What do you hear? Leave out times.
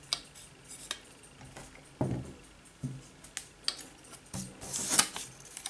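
Metal parts of a Soviet ship's clock movement being handled with fingers and small tools: irregular light clicks, taps and scrapes.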